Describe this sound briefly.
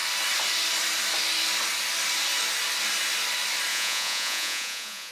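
AEG HX6-30STM cordless handheld vacuum cleaner: a few clicks.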